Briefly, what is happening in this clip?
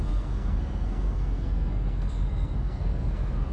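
Traffic passing on a busy multi-lane city road, a steady rumble.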